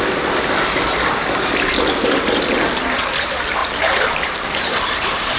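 Swimming pool water trickling and lapping steadily, an even rushing hiss with no breaks.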